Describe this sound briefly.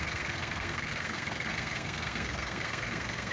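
Daihatsu Rocky F75 4x4's diesel engine idling steadily.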